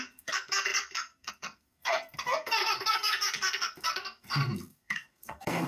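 A baby laughing hard, belly laughs in several runs with short breaks between. Near the end the laughter stops and a steady hiss takes over.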